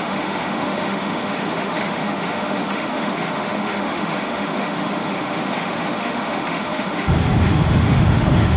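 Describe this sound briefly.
Steady road and engine noise of a car driving along a highway, heard from inside the car.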